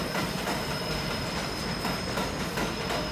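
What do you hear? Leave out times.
New York City Subway 7 train running through an elevated station, wheels clacking over rail joints with a long, high wheel squeal.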